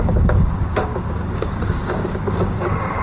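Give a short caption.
Scattered light clicks and knocks of gear being handled on a pickup truck's tailgate, over a steady low hum.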